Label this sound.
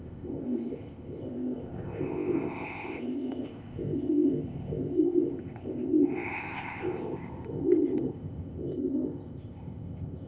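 dove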